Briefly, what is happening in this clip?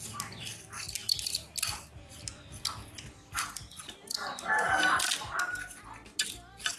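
Crisp crackling of dry breadcrumb coating as a miniature chicken drumstick is pressed and turned in it with small metal tongs, with scattered light clicks.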